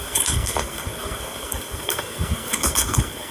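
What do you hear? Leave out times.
Scattered light clicks and taps of small plastic items, a lens-solution bottle and a contact-lens blister pack, being handled and set down on a table, with a few soft bumps.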